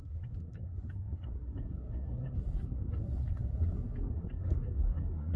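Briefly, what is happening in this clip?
Car cabin noise while driving: a steady low rumble of engine and tyres on the road.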